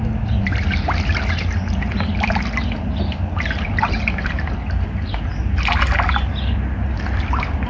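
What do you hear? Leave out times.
Two ducklings splashing and dabbling in a shallow plastic wading pool: small scattered splashes, drips and trickles of water throughout.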